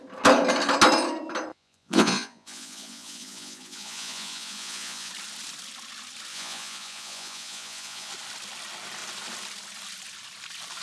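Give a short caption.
Water poured over a skinned mutton carcass in a large metal basin.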